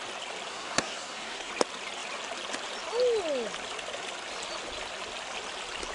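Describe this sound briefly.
Steady sound of a shallow stream running.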